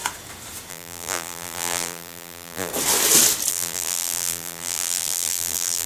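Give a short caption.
Plastic product packaging crinkling in stretches as it is handled, with a few sharp knocks as items are set down on a shelf.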